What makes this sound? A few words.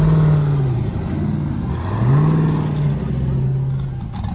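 car engine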